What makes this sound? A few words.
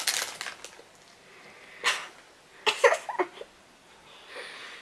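muffled voice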